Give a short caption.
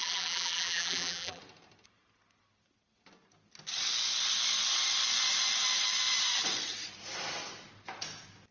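Small cordless electric screwdriver driving three screws into a printer's plastic rear panel.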